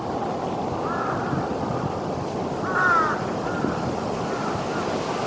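A crow cawing, a few short calls, the loudest about two and a half seconds in, over steady outdoor background noise.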